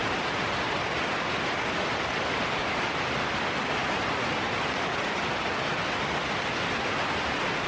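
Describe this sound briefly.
Steady, even rushing noise that holds the same level throughout, with no distinct events in it.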